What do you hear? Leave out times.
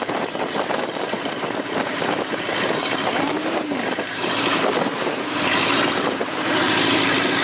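Long-tail boat's engine running steadily under way, with wind on the microphone and water rushing past the hull.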